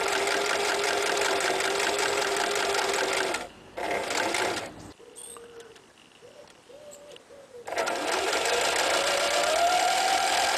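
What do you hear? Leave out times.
Toyota 9060 electric sewing machine stitching through thick material.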